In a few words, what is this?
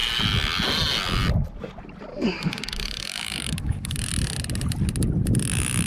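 fishing reel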